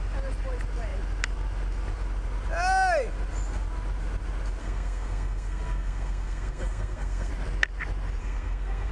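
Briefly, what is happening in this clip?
A steady low rumble runs throughout, with faint voices in the background.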